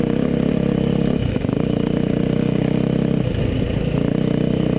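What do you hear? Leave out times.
Motocross dirt bike engine running hard on a dirt track, revving up and down through the corners, heard from a helmet-mounted camera. A few brief knocks now and then.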